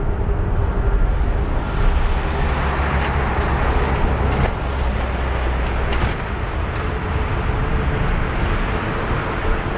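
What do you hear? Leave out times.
An Airbus A340-600's four Rolls-Royce Trent 500 jet engines at taxi power as the airliner taxis onto the runway.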